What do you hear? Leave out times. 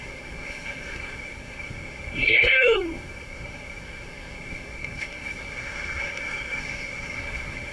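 Whitewater of a river rapid rushing and hissing around a kayak.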